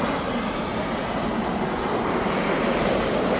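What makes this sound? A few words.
SUV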